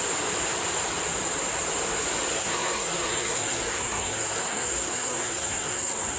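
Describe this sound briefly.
Waves washing over a rocky shore in a steady wind, with a constant high-pitched hiss above it.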